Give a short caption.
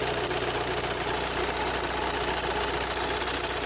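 Opel 1.9 CDTI four-cylinder turbodiesel idling steadily, picked up close to the engine.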